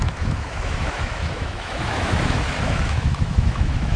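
Gentle Baltic Sea waves lapping and washing onto a sandy beach, a steady wash of surf, with wind buffeting the microphone in a low, gusty rumble.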